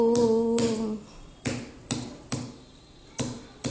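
A woman's sung note, held steady for about a second, then sharp clicks keeping the beat with no voice, in groups of three a little over two a second.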